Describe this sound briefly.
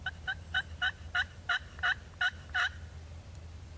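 Wild turkey calling.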